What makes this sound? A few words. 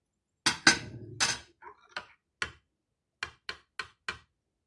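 spoon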